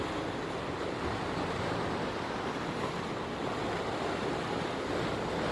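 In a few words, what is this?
ocean waves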